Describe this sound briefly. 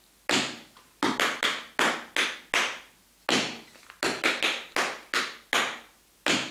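Metal taps on tap shoes striking a wooden floor.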